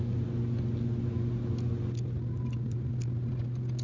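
Scattered light metallic clicks and ticks as a small torque wrench set to 80 inch-pounds is fitted onto and worked on the oil pump's cover bolts, over a steady low hum.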